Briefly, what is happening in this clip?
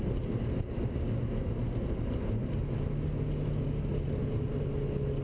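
2000 Honda Civic Si's 1.6-litre VTEC four-cylinder engine heard from inside the cabin while driving, a steady engine drone over road and tyre rumble.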